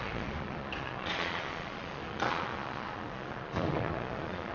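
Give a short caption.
Ice hockey play around a faceoff: several sharp knocks and thuds of sticks and puck on the ice.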